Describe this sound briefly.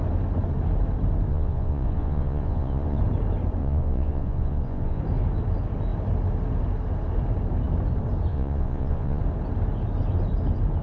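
Steady low rumble of a car driving along an asphalt road: tyre and engine noise at a constant cruising pace.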